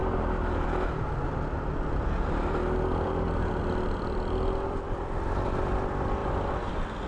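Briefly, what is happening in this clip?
KYMCO KRV 180 scooter's single-cylinder engine running on the road, its pitch rising and falling with the throttle, over heavy wind and road rumble.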